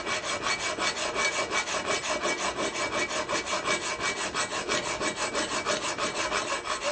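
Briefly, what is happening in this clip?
Hand file worked in rapid, even strokes along the corner of a forged steel tapered reamer, the final filing that makes flat, sharp cutting edges.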